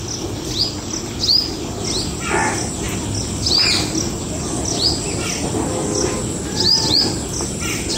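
Outdoor ambience: a steady high insect drone, typical of crickets, with short repeated bird chirps coming irregularly, one or two a second. A couple of faint knocks about two and a half and three and a half seconds in.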